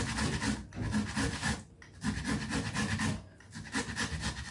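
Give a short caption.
Tomatoes being grated on a metal box grater.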